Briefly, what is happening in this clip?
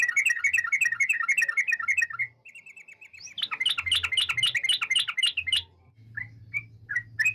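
Yellow-vented bulbul (trucuk) singing in long runs of rapid chattering notes.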